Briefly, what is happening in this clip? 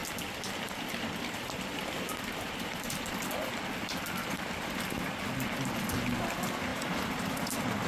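Rain falling, faint: a steady hiss with single drops ticking sharply now and then.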